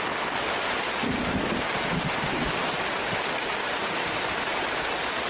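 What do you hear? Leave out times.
Steady heavy rain falling on tropical forest foliage.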